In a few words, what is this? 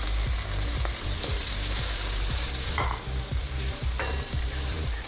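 frying onion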